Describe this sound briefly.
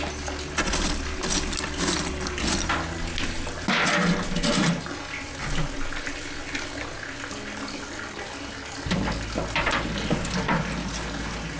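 Chunks of hickory wood and lump charcoal clattering as they are set into a ceramic kamado's firebox. A stream of water follows, pouring into an aluminium foil pan.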